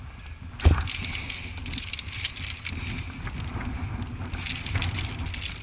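Metal climbing gear on a harness, carabiners and cams, clinking and jangling as the climber moves on the rock. A dull thump about half a second in, then the jingling keeps on.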